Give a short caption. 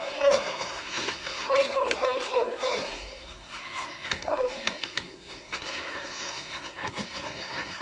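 Bristle brush scrubbing a solvent-wet printed circuit board, a faint, irregular scratchy rubbing as the dirt is washed off.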